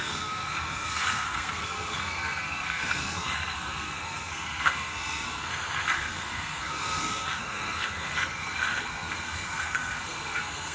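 Manscaped electric trimmer buzzing faintly and steadily as it cuts chin stubble, with small scattered ticks of hair being clipped.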